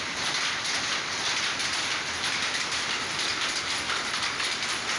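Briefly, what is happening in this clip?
Many powerlooms running at once, weaving saree fabric: a loud, steady, rapid mechanical clatter that does not let up.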